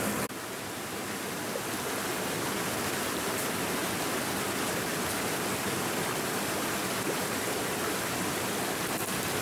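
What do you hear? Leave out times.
Rocky mountain stream rushing and splashing over stones and a small cascade: a steady wash of water noise.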